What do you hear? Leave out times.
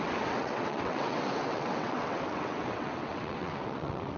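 Ocean waves washing in a slow, even rush that swells and fades.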